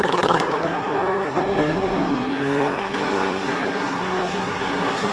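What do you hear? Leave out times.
Holden Commodore burnout car's engine held at high, steady revs, dipping briefly a few times, over the screech of its spinning rear tyres.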